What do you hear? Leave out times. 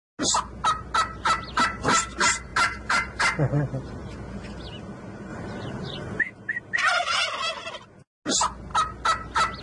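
Domestic turkey toms gobbling.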